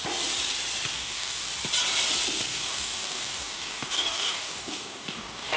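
Meat sizzling on a hot barbecue grill: a steady hiss with scattered sharp pops and clicks, swelling in bursts, loudest just before the end.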